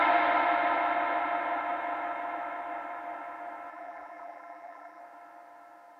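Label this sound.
music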